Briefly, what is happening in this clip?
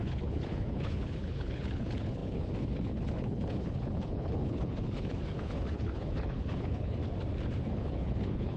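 Heavy wind buffeting the microphone on a Hobie Fox sailing catamaran under way: a loud, steady low rumble with hiss, unbroken throughout.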